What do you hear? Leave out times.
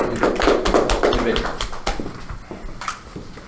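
Indistinct voices and shuffling movement in a small room.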